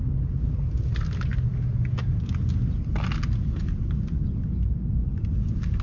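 Steady low background rumble with a few faint ticks and taps about one, two and three seconds in.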